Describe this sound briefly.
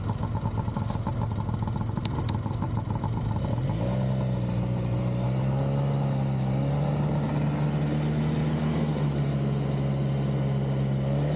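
Snowmobile engine under way on a groomed trail.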